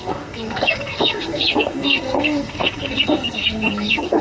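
Newly hatched Siruvidai country-chicken chicks peeping faintly, with many short, falling high chirps several times a second. A mother hen clucks softly and low among them.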